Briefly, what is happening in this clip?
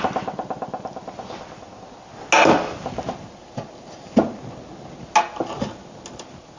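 Clicks and knocks from hands handling an empty stainless-steel electric roaster oven and its temperature dial.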